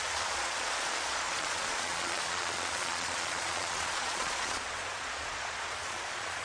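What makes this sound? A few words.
water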